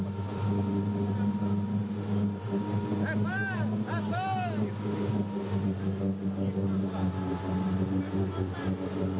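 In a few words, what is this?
SUV engine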